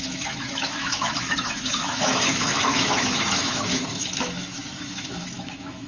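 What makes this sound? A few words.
water tap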